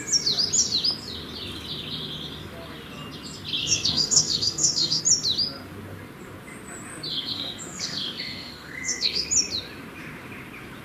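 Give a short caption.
Coal tit singing.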